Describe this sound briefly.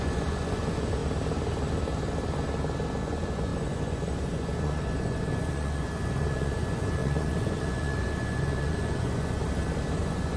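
Helicopter in flight heard from inside the cabin: a steady, loud drone of rotor and engine with a fast, even rotor beat and a thin high whine over it.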